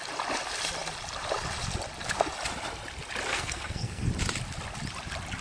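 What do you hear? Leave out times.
Feet splashing through a shallow river as a person wades and runs, many quick splashes over the steady rush of the stream.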